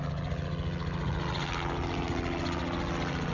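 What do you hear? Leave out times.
Light two-blade helicopter flying low past overhead.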